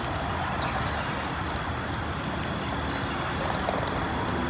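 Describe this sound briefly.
Outdoor background hiss and hum, with house sparrows giving short, soft chirps over and over and small taps of birds pecking seed off concrete.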